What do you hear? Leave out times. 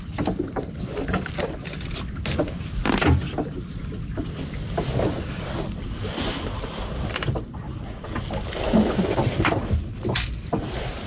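Steady low rumble of wind and water around a small open boat at sea, with scattered knocks and clicks of gear against the hull.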